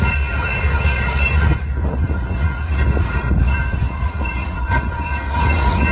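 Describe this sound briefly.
Freight cars of a manifest train rolling through a grade crossing.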